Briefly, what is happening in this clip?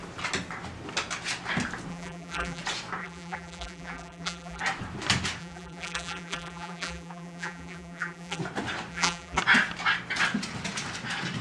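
Two schnauzers play-fighting: claws clicking and scrabbling on the hardwood floor throughout.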